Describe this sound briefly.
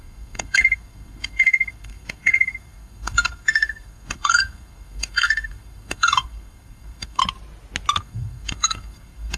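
Keypad tones of a Samsung Anycall SPH-S3900 mobile phone in its 'Crystal' button-sound theme.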